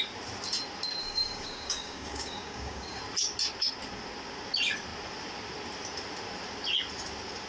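Pet budgerigars in a cage giving short, high chirps and squeaks at scattered moments, with a few quick sweeping calls: one right at the start, one about four and a half seconds in and one about six and a half seconds in.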